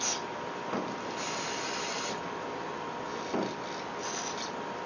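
Aerosol carburetor cleaner sprayed through its straw into a lawnmower carburetor's main jet to flush out debris: a brief hiss, a longer hiss of about a second, and another brief hiss near the end. There is a faint knock about a second in and a sharp knock about three and a half seconds in.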